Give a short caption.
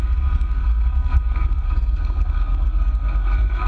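Jeep engine running as the rig crawls slowly along a rocky trail, heard through a camera mounted on its hood.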